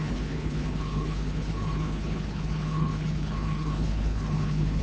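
Steady low electric machine hum, with a faint high tone that comes and goes about once a second.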